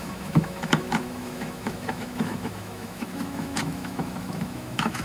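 Flat-blade screwdriver prying plastic retaining clips out of a car's windshield cowl trim: a few light clicks and snaps, the clearest about half a second and a second in, over a faint steady buzzing hum.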